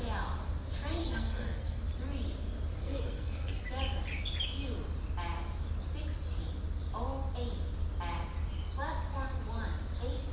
Taitung Station, Taiwan - Outside the station
Outside the station, Birds singing